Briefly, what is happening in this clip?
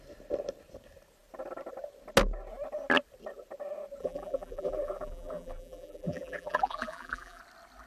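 Muffled underwater sound from a camera held under creek water: churning, gurgling water with a few sharp knocks and scrapes.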